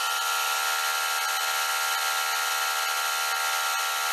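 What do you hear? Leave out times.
Metal lathe running a rotary flattening cutter through a heavy pass, 2 mm deep at doubled feed, a loud steady machining noise.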